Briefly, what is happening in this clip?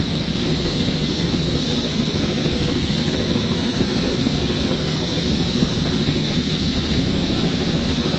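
Shay geared steam locomotives working hard upgrade: a steady, loud run of exhaust and train running noise, heard from an open passenger car.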